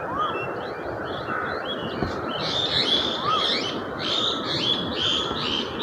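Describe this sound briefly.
Birds chirping.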